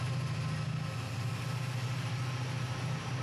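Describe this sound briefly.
Class 68 diesel locomotive's Caterpillar V16 engine working hard as the train pulls away, a loud steady deep drone, with the coaches rolling past on the rails.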